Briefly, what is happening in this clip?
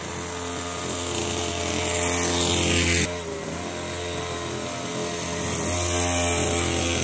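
Homemade mini bike's two-stroke chainsaw engine running under way.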